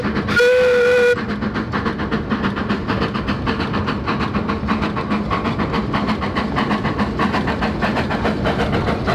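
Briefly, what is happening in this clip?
Miniature steam train with open passenger cars running along narrow-gauge track, its wheels clattering steadily on the rails.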